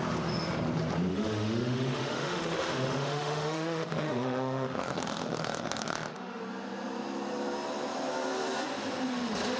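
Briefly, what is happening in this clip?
Rally cars at full throttle, one after another in cut-together passes. Each engine note climbs through a gear, drops back at the shift and climbs again.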